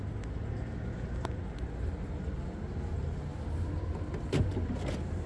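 Steady low outdoor rumble with a few faint ticks. One sharp knock, the loudest sound, comes about two-thirds of the way through, followed by a brief rustle.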